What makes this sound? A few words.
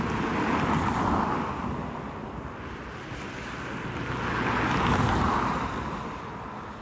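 car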